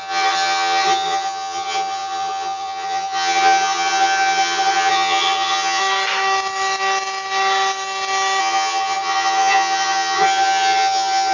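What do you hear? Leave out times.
Ryobi sliding miter saw whining up and down in pitch as it cuts boards.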